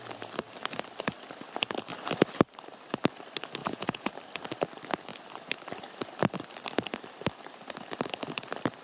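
Rain falling on a river: a soft hiss with many sharp, irregular drop ticks.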